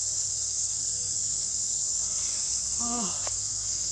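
Steady, high-pitched insect chorus. About three seconds in, a brief call falls in pitch.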